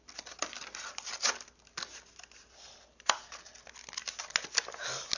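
Hand tearing and crinkling of Hot Wheels die-cast car packaging, a stiff clear plastic blister and its cardboard backing card, with irregular crackles and sharp plastic clicks. The blister is stubborn and the car won't come free.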